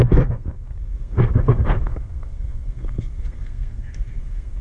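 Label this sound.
fishing reel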